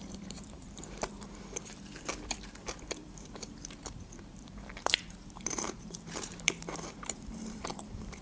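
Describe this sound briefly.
Paprika potato chips crunched and chewed close to a clip-on microphone.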